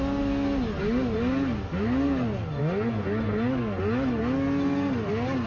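Snowmobile engine revving up and down in repeated throttle blips while riding through deep powder. Its pitch rises and falls about ten times, now and then held high for a moment.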